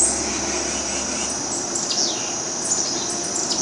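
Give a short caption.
Woodland insects droning steadily at a high pitch, with birds chirping over them.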